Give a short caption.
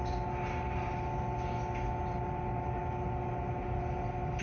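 JR West 221 series electric train standing with its onboard equipment running.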